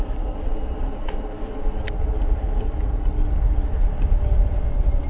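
Ride noise of an Eahora Juliet e-bike rolling over asphalt: a steady low rumble with a steady hum over it. A couple of light ticks come about one and a half seconds in.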